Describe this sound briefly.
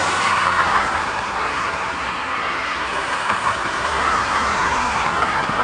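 Road traffic on a multi-lane road: cars passing close by, their tyre and engine noise swelling and fading as each goes past, with a low engine hum from heavier vehicles in the later part.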